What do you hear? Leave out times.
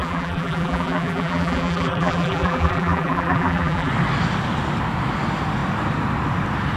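Steady engine and road noise from a column of fire engines and a fire-brigade command car driving slowly past, a dense continuous rumble that grows slightly louder as they approach.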